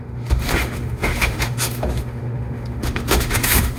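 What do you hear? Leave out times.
Tap water running into a sink, with scattered knocks and clatters on top.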